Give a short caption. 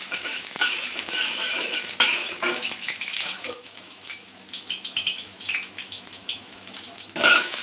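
Oil crackling and sizzling in a wok while ingredients are stir-fried with a metal spatula, with scraping and clinking against the pan.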